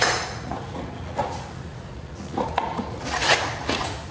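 Scattered light metallic clinks and taps from hand tools working at a wall outlet box, over a steady low hum.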